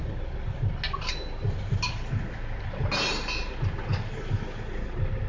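Scattered light metallic clinks of hand tools against the front shock absorber's lower mount bolt, with a short noisy burst about three seconds in, over a low steady rumble.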